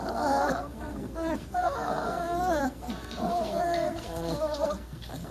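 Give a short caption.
A litter of four-week-old Weimaraner puppies whimpering and whining, many short, wavering cries overlapping one another.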